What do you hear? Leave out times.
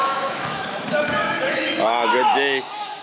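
A basketball bouncing on a hardwood gym floor during play, with players' voices echoing in the large hall.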